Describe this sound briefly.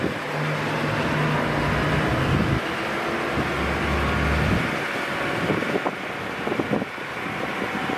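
KiHa 40 diesel railcar train pulling away from a station, its diesel engines working under power as it gathers speed.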